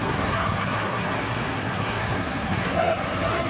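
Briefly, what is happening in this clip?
Orange 1920s Peter Witt-type Milan tram rolling slowly along its track, a steady running rumble with a few faint whining tones.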